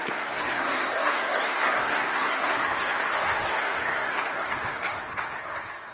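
Audience applauding. The clapping starts at once and dies away over the last second or so.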